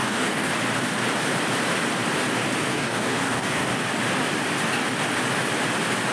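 Hailstorm: hail and rain pelting down in strong wind that thrashes the trees, heard as one steady, loud rush of noise.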